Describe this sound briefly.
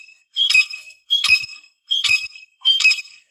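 Grey francolin calling. A few scattered short notes.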